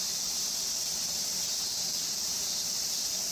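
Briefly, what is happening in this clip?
Cicadas droning in a steady, continuous high-pitched chorus.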